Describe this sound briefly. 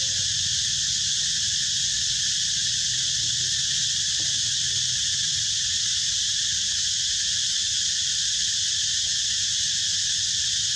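A steady, unbroken chorus of insects shrilling in the forest.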